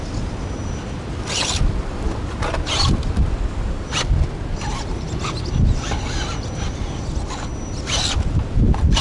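Radio-controlled rock crawler's electric motor and gears whirring in about half a dozen short bursts as it is driven down a rock crack, with its tyres scrabbling on the rock; the bursts come closer together near the end.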